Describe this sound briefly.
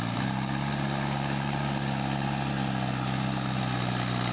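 Mahindra Arjun 555 DI tractor's diesel engine running steadily under load while it pulls a rotavator through flooded paddy.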